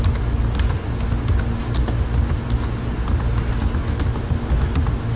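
Typing on a computer keyboard: a run of quick, irregular keystroke clicks, over a steady low hum.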